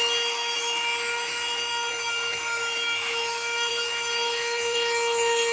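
Portable mini handheld vacuum cleaner running with a steady whine over rushing air as its nozzle is worked over a pedestal fan's metal grille.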